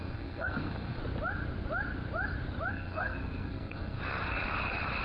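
An animal calling in a series of short rising chirps, about two a second, followed by a harsh, steady hiss of a little under two seconds near the end.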